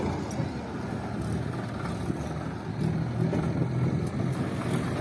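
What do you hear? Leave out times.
HMT tractor's diesel engine running steadily close by, with the engine of a backhoe loader working alongside; the engine note shifts a little now and then.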